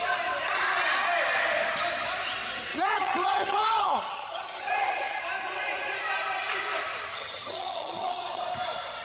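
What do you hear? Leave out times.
Basketball being dribbled on a hardwood gym floor during play, with sneakers squeaking and players and spectators talking and calling out, all echoing in a large gym.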